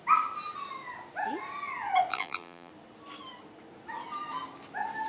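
Pit bull-type dog whining and yelping in a series of high, wavering cries, excited while tugging at a toy, ending in one longer drawn-out whine near the end.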